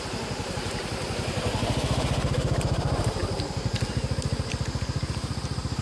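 Small motorcycle engine running as it passes on the road, a fast, even low putter that builds to its loudest about two and a half seconds in, then eases off but keeps going.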